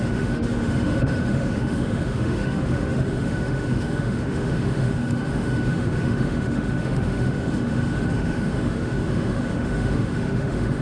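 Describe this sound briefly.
Boeing 737-700 airliner in flight, heard inside the cabin: the even drone of its CFM56-7B turbofan engines and the rush of air over the fuselage, with a steady high whine.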